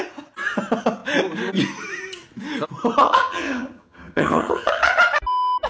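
A young man laughing hard in repeated bursts, with a brief pause about halfway. A short steady beep-like tone sounds about three-quarters through, and then a different voice starts laughing.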